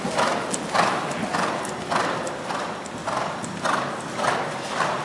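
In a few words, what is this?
horse hooves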